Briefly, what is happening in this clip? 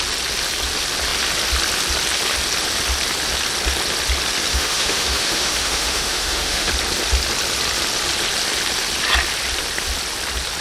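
Batter-coated chicken pieces deep-frying in a large pot of hot oil: a steady bubbling sizzle.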